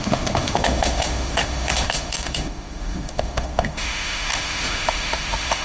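Single-edge razor blade chopping the heads off matchsticks against a glass mirror: a quick, irregular run of sharp clicks of the blade on the glass. The clicks thin out to a few scattered ticks after about two and a half seconds.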